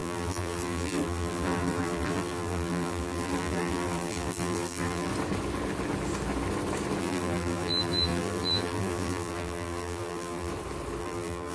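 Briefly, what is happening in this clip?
Instant noodles boiling in a pot on an induction cooker, over a steady electrical hum.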